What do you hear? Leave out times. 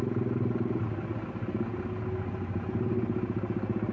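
Diesel engine of a UD Trucks Quester truck idling steadily.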